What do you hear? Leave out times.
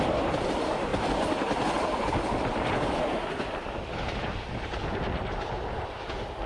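Class 460 (Siemens Desiro) electric multiple unit passing close by.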